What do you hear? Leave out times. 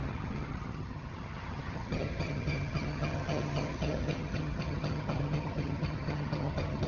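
Street traffic passing close by.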